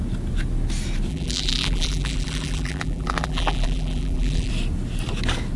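Light rustling and brushing of a picture book's paper pages being handled, a few short scratchy sounds scattered through, over a low steady hum.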